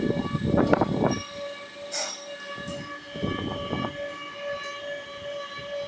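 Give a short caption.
Electric motor and pump unit of a chakali, murukku and idiyappam pressing machine running with a steady whine.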